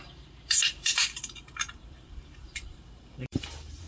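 Aluminium can of carbonated energy drink being opened by its pull tab: two sharp cracks with a hiss of escaping gas, about a second in and under half a second apart.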